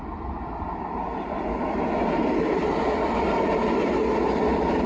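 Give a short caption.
An LIRR M7 electric multiple-unit train passing close by on the track beside the platform.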